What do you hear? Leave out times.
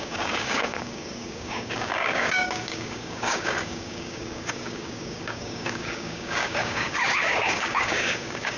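Plastic tire lever scraping and clicking against a bicycle rim and tire bead as it is prised under and slid along to lift the bead off. Faint, in short irregular bursts.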